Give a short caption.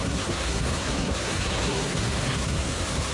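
Wind buffeting the microphone over crashing surf and a steady deep rumble and hiss where molten lava pours into the sea and flashes to steam, with a few sharp thuds.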